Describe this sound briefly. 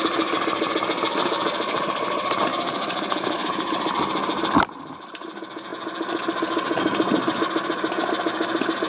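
Boat engine running, heard underwater.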